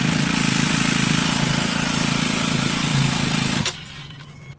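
2019 BMW G 310 GS's single-cylinder engine idling steadily with fresh oil, then the sound cuts off abruptly about four seconds in.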